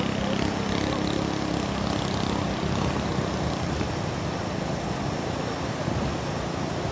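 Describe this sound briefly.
Swift, choppy water rushing and churning, a steady wash.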